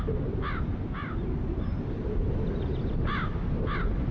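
A crow cawing in two sets of three short, harsh caws, the first set at the start and the second about three seconds in, over a low steady rumble.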